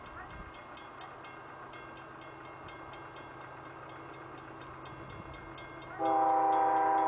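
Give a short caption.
A grade-crossing bell rings faintly and steadily as a diesel freight train approaches.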